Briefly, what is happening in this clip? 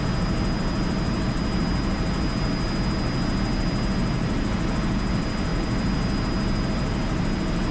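Helicopter in flight: steady, unbroken rotor and engine noise with a thin, steady high whine above it.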